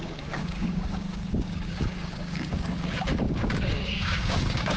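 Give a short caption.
Wind buffeting the microphone on a small fishing boat, with sea water slapping and splashing at the side and scattered knocks as a hooked amberjack is handled alongside. A steady low drone runs underneath.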